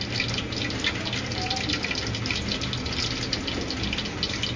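Hot cooking oil sizzling in a pot on the stove, a steady dense crackle with no pauses.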